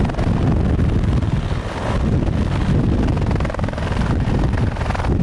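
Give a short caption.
Bell UH-1H fire helicopter hovering low over water while its snorkel fills the tank: steady rotor and turbine noise, with the rotor wash buffeting the microphone.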